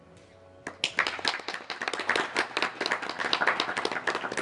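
Spectators clapping, starting about a second in, with many separate sharp claps.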